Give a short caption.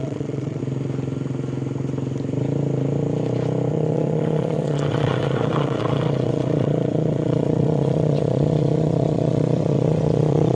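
Car and motorcycle engines climbing a steep dirt road.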